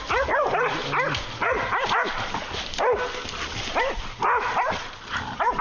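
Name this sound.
dog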